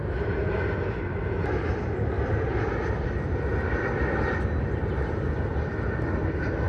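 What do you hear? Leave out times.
An aircraft passing overhead.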